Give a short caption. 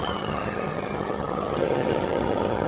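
JetCat P-400 gas turbines of large-scale model Alpha Jets running with a steady high whine and exhaust rush.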